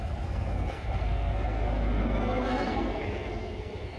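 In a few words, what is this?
diesel train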